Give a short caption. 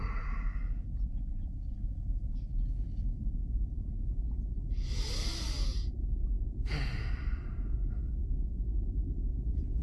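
A man breathing heavily.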